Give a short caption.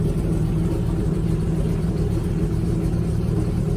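Airboat engine and propeller running steadily, a constant unbroken drone with no revving.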